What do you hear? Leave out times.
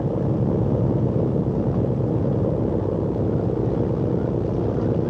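Steady low drone of boat engines running.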